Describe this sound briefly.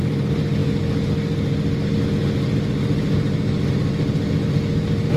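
Antonov An-2's nine-cylinder radial engine and propeller running steadily in flight, heard from inside the passenger cabin.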